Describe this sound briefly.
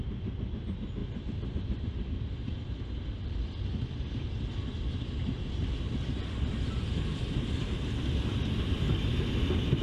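Steam train approaching, its running rumble growing steadily louder.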